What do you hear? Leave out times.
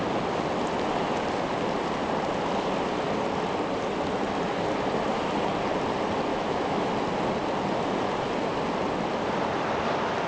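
Steady, loud rush of running water.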